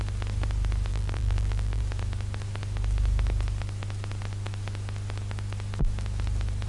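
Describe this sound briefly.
Steady electrical hum and hiss with a couple of sharp clicks and some soft low rumbling: the noise of an old film soundtrack, with no sound from the scene itself.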